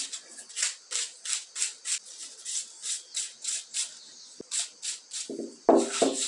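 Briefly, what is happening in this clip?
Sandpaper rubbed by hand over the cut end grain of a wooden log.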